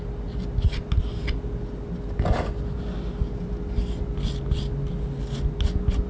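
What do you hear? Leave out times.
Metal palette knife pushing and spreading thick paint across paper: a run of short, irregular scrapes and soft wet squishes.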